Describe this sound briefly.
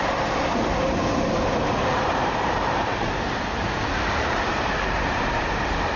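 Freight train of flat wagons behind an electric locomotive running through a station: a steady loud rumble and rattle of wheels on rails.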